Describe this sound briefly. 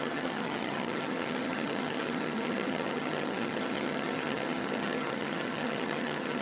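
Steady mechanical drone with a few constant humming tones, from idling heavy vehicles or machinery such as a fire engine's diesel.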